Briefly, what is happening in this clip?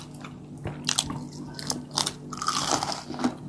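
Close-up eating: mouths biting and chewing crispy fried chicken wings, with many small sharp crunches and wet chewing from several people, over a faint steady low hum.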